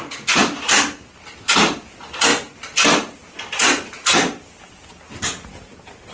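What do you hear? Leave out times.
Footsteps on carpet.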